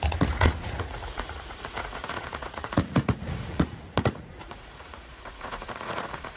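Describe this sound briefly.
Fireworks display.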